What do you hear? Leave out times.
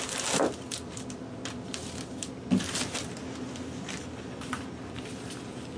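Clear plastic record sleeve crinkling and a cardboard LP jacket rustling as the album is slid out and handled.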